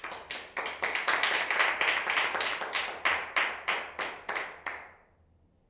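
Hands clapping: a quick run of sharp claps, about four or five a second, slowing slightly near the end and stopping about four and a half seconds in.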